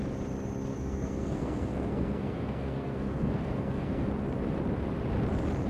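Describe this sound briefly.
Paramotor engine and propeller running steadily in flight: a constant, even drone with wind noise on the microphone over it.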